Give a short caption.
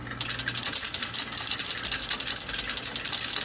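Coin change machine dispensing coins into its metal hopper.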